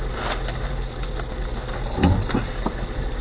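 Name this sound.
car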